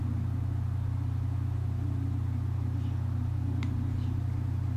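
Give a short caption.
Steady low background hum, with a few soft low knocks scattered through it.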